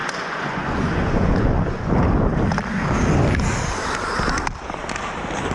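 Hockey skate blades scraping and carving on rink ice in swells about a second apart, heard from a helmet-mounted camera with wind rushing over its microphone. A few sharp clicks, typical of sticks on ice or puck, cut through the noise.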